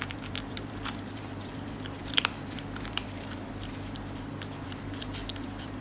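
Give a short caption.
A kitten crunching dry cat food: irregular small crunches over a steady low hum.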